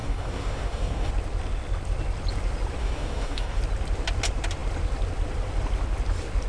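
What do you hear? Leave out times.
Motorboat under way at trolling speed: a steady low rumble of engine and wind over the microphones.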